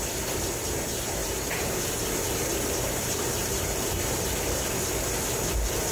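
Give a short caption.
Kitchen faucet running steadily into the sink, an even rush of water. A short high chirp just after it begins.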